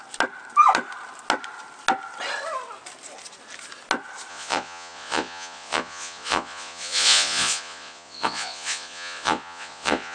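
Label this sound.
axe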